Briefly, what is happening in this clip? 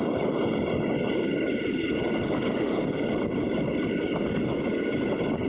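Steady rush of wind on the microphone mixed with engine and tyre noise from riding along a road at speed.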